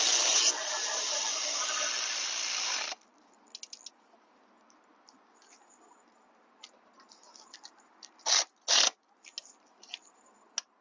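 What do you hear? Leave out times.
Electric ratchet spinning a 12 mm socket in bursts, running down and tightening bolts on a transmission filter.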